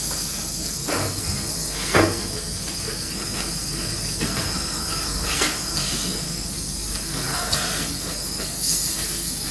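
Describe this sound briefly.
Steam hissing steadily as it escapes from the pipework of a Steelco VS6/2 steam sterilization unit.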